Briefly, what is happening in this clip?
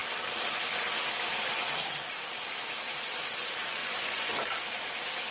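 Vegetables sizzling in oil in a hot frying pan: a steady hiss that slowly swells.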